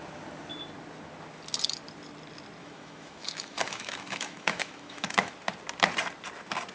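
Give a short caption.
Scottish Fold kittens scuffling and pouncing on a quilted pad among small toys: soft rustling.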